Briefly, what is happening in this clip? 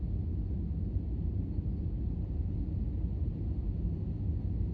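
Steady low rumble inside the cabin of an Airbus A321 descending on approach to land: engine and rushing-air noise.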